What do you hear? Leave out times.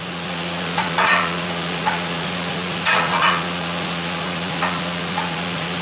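Shop towel wiping degreaser and grease off a painted steel axle knuckle, heard as short scrubbing strokes, often two in quick succession.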